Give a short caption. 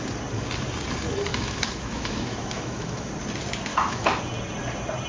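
Corn kernels popping in hot oil in a lidded pot on a gas burner: scattered, irregular sharp pops over a steady hiss.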